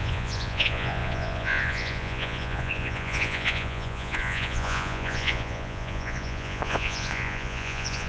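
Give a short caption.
Outdoor ambience of birds calling in short, scattered chirps and caws.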